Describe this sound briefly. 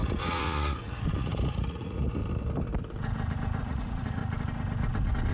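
Two-stroke gas engine of a large-scale Primal RC Raminator monster truck running and revving in repeated bursts, the engine note rising and falling.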